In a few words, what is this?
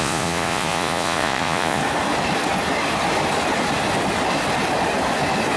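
train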